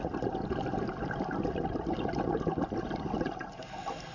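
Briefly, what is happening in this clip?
Scuba regulator breathing heard underwater. Four short hissing inhalations through the regulator each give way to a longer, louder rush of exhaled bubbles.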